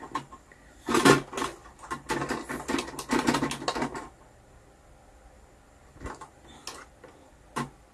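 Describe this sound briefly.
Light clicks, taps and scraping of hands working on the inner mechanism of an old mechanical weighing scale, adjusting its pointer.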